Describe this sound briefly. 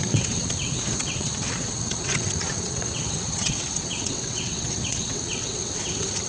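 Wood fire crackling, with scattered sharp pops from the burning sticks under a frying pan.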